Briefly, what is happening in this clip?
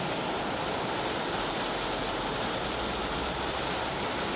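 Heavy rain pouring down in a steady, dense hiss, falling on trees, bushes and pavement.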